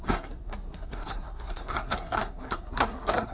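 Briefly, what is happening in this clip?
Bags of Korean frying mix and pancake mix being handled and unrolled: the packaging crinkles and rustles in dense, irregular crackles.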